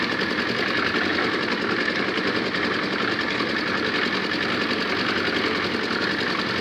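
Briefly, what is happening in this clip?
Portable concrete mixer running, its drum turning and churning a wet mix of sand and cement as a steady mechanical noise.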